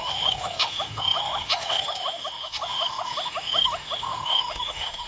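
Nature ambience of small animals calling: a fast, regular run of short, falling calls about five a second, with higher chirps two or three a second above them, thinning out near the end.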